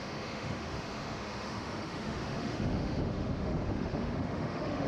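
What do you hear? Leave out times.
Jet engines of a KLM Boeing 787 airliner landing and rolling out along the runway.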